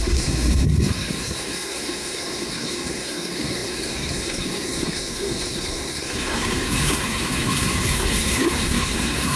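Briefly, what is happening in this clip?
Chopped tomatoes sizzling in a hot aluminium pressure-cooker pot, with a metal skimmer clicking and scraping against the bowl and pot as they are tipped in and stirred.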